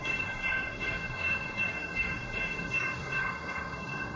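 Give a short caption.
Train horn blowing one long steady chord of several notes.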